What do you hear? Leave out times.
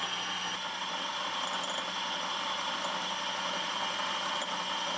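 The motor-driven spindle of a homemade tool-and-cutter grinder running, with a carbide lathe tool bit being ground against the wheel.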